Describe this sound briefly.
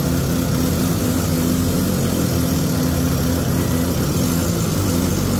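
Several diesel farm tractors running hard under heavy load, hitched in line to haul a sand-laden trolley stuck in soft ground.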